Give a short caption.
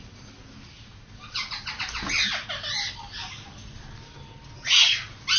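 Indian ringneck parakeets giving short, harsh squawks.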